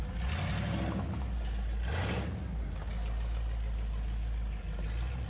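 Side-by-side UTV engine running steadily on the move, with two short bursts of rushing hiss about half a second and two seconds in.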